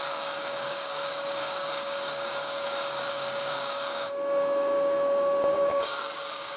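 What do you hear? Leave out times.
MIG welding arc crackling and hissing in separate welds.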